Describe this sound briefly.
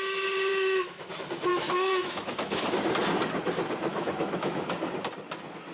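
Steam locomotive hauling a train of coaches, its working sound building as it approaches.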